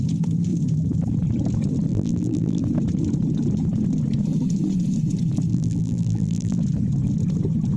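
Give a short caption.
Underwater sound picked up through a camera's waterproof housing: a loud, steady, muffled low rumble of water moving against the housing, with scattered faint clicks.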